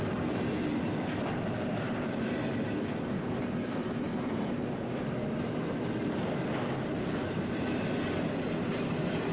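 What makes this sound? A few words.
freight train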